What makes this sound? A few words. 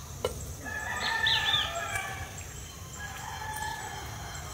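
rooster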